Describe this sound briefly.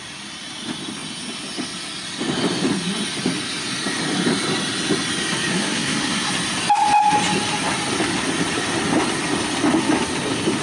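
Steam tank locomotive NER No. 1310, an 0-4-0T, working a train past.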